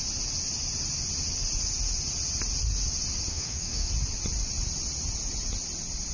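Steady high-pitched drone of a chorus of insects, with an uneven low rumble underneath.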